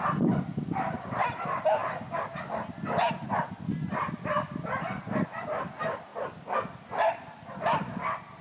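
A dog barking repeatedly in short, irregular bursts, louder about three and seven and a half seconds in.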